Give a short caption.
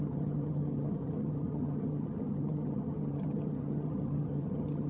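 Steady cabin drone of an Airbus A320 in flight, heard from inside the cabin: engine and airflow noise with a steady hum running through it.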